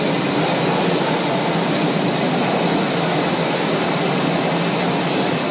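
Jet fighter engines running: a loud, steady noise with a thin high whine on top.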